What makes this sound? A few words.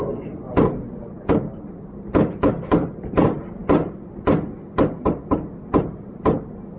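knocking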